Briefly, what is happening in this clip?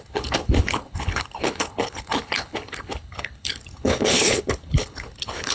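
Close-miked chewing of a mouthful of pork kimchi jjigae, with kimchi, tofu and pork, crunching and wet mouth clicks.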